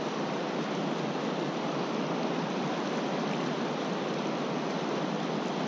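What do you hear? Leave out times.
Steady rush of river rapids spilling over rock ledges close by: an even wash of white water.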